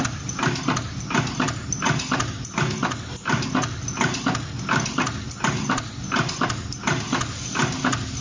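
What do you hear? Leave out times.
Automatic steel buckle making machine running, its tooling cutting and bending steel strip into strapping buckles with a steady, rapid rhythm of metallic clacks.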